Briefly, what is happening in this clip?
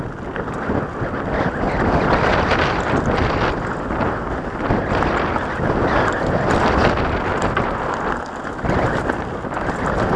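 Wind buffeting the microphone of a camera on a mountain bike riding a rocky dirt singletrack, mixed with tyre crunch on gravel and frequent small jolts and rattles from the bike.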